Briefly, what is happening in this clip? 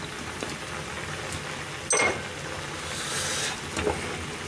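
Squid simmering in a brown broth in a small pan, bubbling steadily, with a few sharp clinks.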